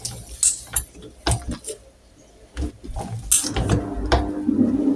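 Scattered sharp metallic clicks and ticks from a torque wrench being worked on the oil pump worm drive nut on a Norton Commando crankshaft. A faint steady hum comes in about four seconds in.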